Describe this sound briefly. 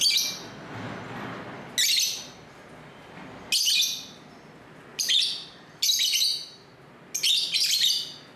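Lovebirds chirping.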